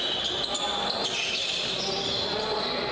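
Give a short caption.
Sound of a basketball game in a large gym: voices echoing in the hall and a ball bouncing on the hardwood court.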